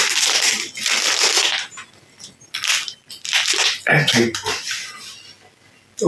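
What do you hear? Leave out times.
Plastic snack packet crinkling as it is handled.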